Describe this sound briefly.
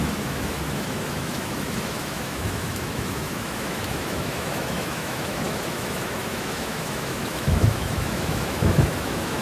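Heavy rain with thunder.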